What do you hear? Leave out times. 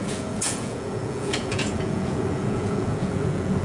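Steady rumbling roar of a commercial kitchen with a gas-fired tandoor burning.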